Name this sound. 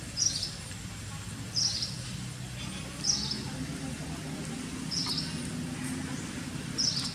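bird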